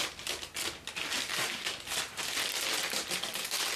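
Paper wrapping crinkling and rustling in quick, uneven crackles as a wrapped book is pulled open by hand.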